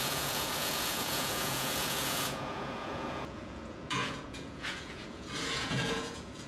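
Angle grinder working on steel, then spinning down about two and a half seconds in; a few sharp knocks of tools being handled follow.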